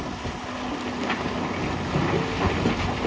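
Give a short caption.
Komatsu PC450LC hydraulic excavator's diesel engine running steadily under load while the bucket digs and scrapes through broken rock.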